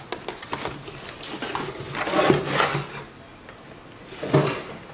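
Packaging being handled: a boxed microphone pulled out of a cardboard shipping box and set down on a desk, with rustling, rubbing and light knocks of cardboard, loudest in two swells about two and a half and four and a half seconds in.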